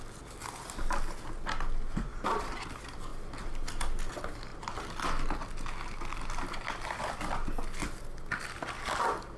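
Trading card packaging being crinkled and torn by hand: irregular rustles with short snaps, as packs and wrappers are handled and opened.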